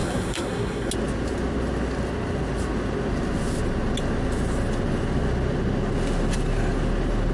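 Steady low rumble of a car driving slowly, heard from inside the cabin, with a few faint clicks in the first half.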